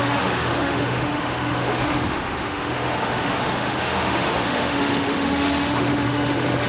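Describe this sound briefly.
Small motorboat's engine running steadily under way, its steady hum mixed with a broad rushing noise.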